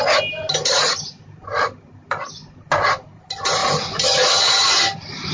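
A spoon stirring and scraping through thick tomato-onion masala in a metal cooking pot, in several uneven strokes, with one longer scrape of about a second and a half near the end.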